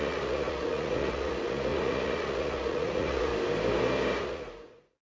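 A car's engine running steadily as the car pulls up slowly, with a wavering hum over a low rumble, fading out about four and a half seconds in.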